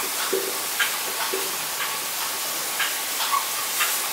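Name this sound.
marker pen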